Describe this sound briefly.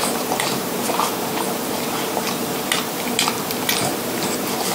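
Boston terrier licking another dog's mouth and face close up: faint, irregular clicking and smacking of the tongue, with no steady rhythm.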